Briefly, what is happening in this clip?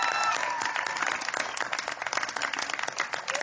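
Audience applauding in many scattered claps, with a few voices calling out over it.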